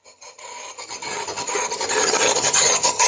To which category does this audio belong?
Sound effects > Objects / House appliances